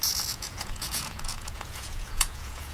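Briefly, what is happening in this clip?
Nylon zip tie being threaded and pulled tight around foam pipe insulation on an air-conditioner line: a short zipping rasp and a few light clicks over a low rumble.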